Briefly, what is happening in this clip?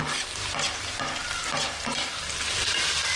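Chopped onion sizzling in hot coconut oil, with a metal spatula scraping and clicking as it pushes the onion off a plate into the pan.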